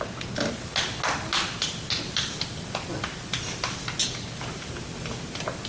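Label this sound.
hand claps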